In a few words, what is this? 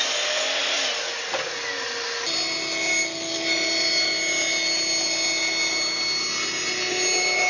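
bandsaw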